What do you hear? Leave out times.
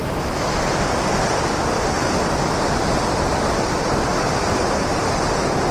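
Steady rushing of water from the Great Falls of the Passaic River, still flowing beneath and behind its ice.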